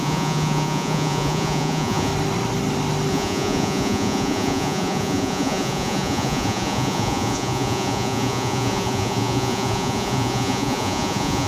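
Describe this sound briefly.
Paper tube sanding and waxing machine running steadily, its electric motors and dust-collector blowers making a dense, continuous machine noise with a few held humming tones.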